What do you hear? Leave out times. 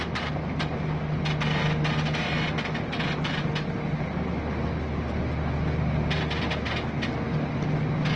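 Heavy multi-axle bridge girder transporter running as it creeps along under its load.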